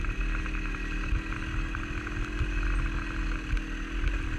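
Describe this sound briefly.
Dirt bike engine running at low revs through deep mud, its pitch dipping and rising with the throttle a couple of times, with scattered sharp knocks as the bike jolts over the ruts and wind rumbling on the microphone.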